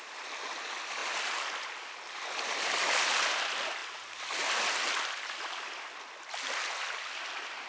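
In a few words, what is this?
lake waves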